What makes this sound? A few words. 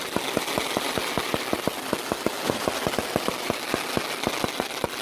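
firework cake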